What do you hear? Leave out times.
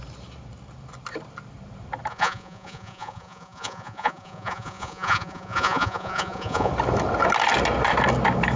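Plastic toy garbage trucks being worked by hand: clicks and clatter of their lift arms and small plastic bins, with several short stretches of rattling mechanical noise.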